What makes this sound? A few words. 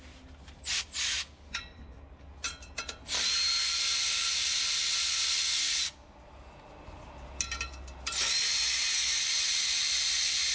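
power ratchet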